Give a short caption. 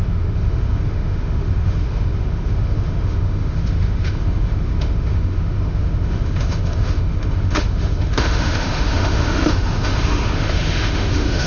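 Utility knife blade slicing through plastic packing tape on a cardboard box.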